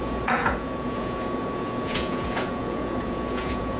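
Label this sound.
kitchenware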